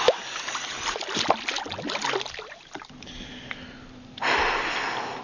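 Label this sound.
sigh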